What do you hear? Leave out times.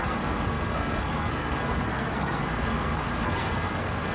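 Steady distant road traffic noise.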